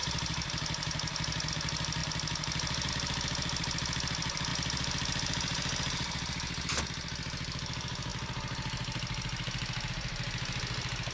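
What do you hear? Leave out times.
50 cc moped engine idling steadily, no longer revving up by itself now that an intake air leak has been sealed. A single sharp click sounds late on.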